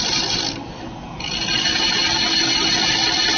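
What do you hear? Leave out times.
Large scraper cutting into a maple disc spinning on a wood lathe.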